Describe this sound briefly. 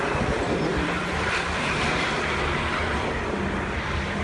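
Steady road noise from a convoy of police buses driving past on a highway: engines and tyres in an even rush.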